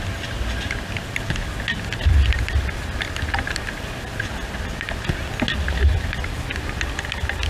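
Outdoor camera microphone with low wind rumble swelling in bursts, light scattered ticks, and two sharp knocks about four seconds apart.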